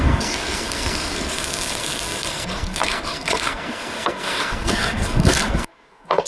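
Meat sizzling on hot stones over a fire, a steady hiss, then a kitchen knife slicing through a red onion onto a wooden cutting board in three sharp strokes. A couple of knocks near the end.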